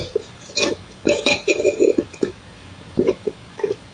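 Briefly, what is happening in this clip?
Homemade wooden pump drill with a wooden flywheel, its bit grinding into a steel planer blade: metallic scraping and clinking in short spells with pauses.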